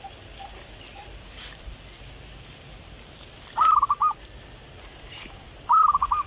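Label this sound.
bird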